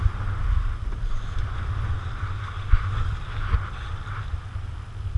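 Wind buffeting the microphone in gusts, over water rushing and splashing along the hull of a sailboat under way.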